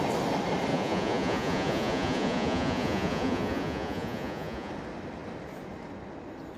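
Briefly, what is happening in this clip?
A diesel-hauled test train worked by two Class 37 locomotives (English Electric V12 diesel engines) passing close by.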